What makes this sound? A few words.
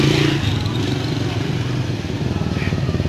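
motorcycle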